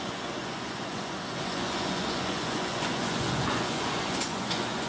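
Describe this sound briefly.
Semi-automatic flute laminating machine running: a steady mechanical clatter from its rollers and paper feed, with irregular sharp clicks and knocks.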